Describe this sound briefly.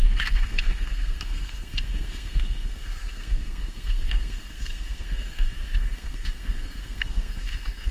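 Footsteps crunching on packed snow in irregular steps, over a low rumble on the microphone.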